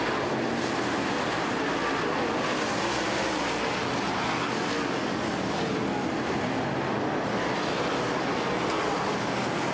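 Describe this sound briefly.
A pack of dirt late model race cars racing around the oval, their V8 engines blending into one loud, steady drone.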